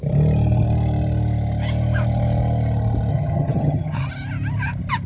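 Asian elephant giving a loud, low call that holds for about four seconds, then trails off more quietly. A few short, higher chirps sound over it near the middle and the end.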